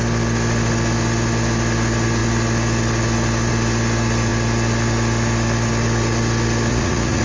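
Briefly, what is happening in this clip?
Polaris RZR 570's single-cylinder engine running steadily at high revs, about 6,900 rpm, while cruising at around 35 mph through a CVT fitted with a Dalton clutch kit.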